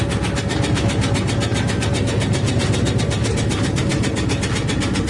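Homemade tobacco-shredding (rajang) machine, driven by a ½ hp electric motor, running steadily while it slices tobacco leaves. It makes a rapid, even chopping rhythm over a steady hum.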